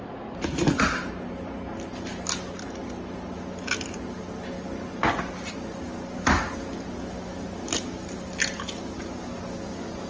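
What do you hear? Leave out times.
Raw eggs being cracked one after another into a bowl of grated Parmesan: sharp taps and shell cracks, about nine in all and spread unevenly, over a steady low hum.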